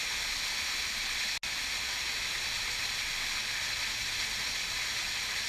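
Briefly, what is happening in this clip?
Small waterfall pouring into a plunge pool: a steady rushing hiss of falling water and spray, heard through a GoPro's waterproof housing.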